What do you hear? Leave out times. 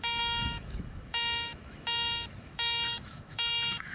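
Garrett ACE 400 metal detector sounding its target tone: six short beeps at uneven intervals, one as the coil passes over a buried metal target each time. It is the signal of a strong target, over a low steady rumble.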